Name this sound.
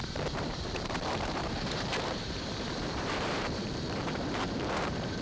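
wind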